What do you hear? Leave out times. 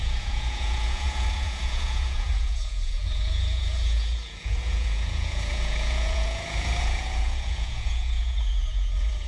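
Racing go-kart's motor heard from on board, its whine rising in pitch again and again as the kart accelerates and falling away between, over a heavy, steady rumble of wind and vibration on the kart-mounted microphone.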